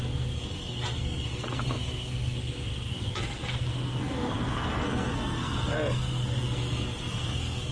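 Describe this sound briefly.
A vehicle engine idling with a steady low hum, with scattered sharp metallic clicks from sockets and hand tools being handled at a truck wheel hub.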